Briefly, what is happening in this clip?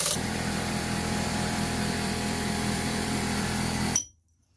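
Pneumatic impact wrench running on the screw of a U-joint press, backing it off.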